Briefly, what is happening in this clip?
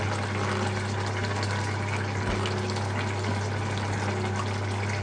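Saucepans of vegetable curry simmering on an electric hob as a wooden spoon stirs through one of them, over a steady low hum.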